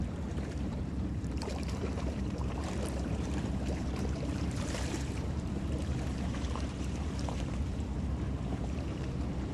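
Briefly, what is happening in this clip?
Passenger ferry engines running with a steady low drone, mixed with water splashing and washing along the hull and wind on the microphone.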